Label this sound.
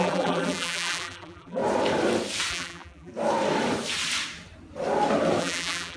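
scrubbing brush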